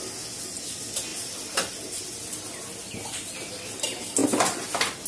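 Dried red chilli and a bay leaf sizzling in hot oil in an aluminium kadai as the spices are tempered, a steady hiss with scattered sharp crackles and a few light knocks near the end.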